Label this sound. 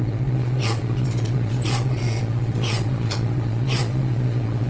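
exercise machine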